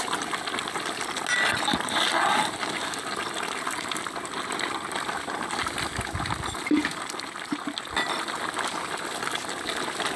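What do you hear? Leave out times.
Chicken and tomato gravy bubbling steadily in a large aluminium pot over a wood fire. Sharp metal clinks of a ladle against the pot come at scattered moments as it is stirred.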